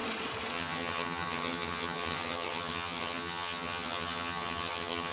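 A ship's engine running with a steady, even hum.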